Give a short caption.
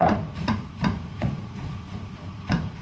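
Wooden spatula stirring food in a frying pan, knocking and scraping against the pan in irregular clicks, over a steady faint hum.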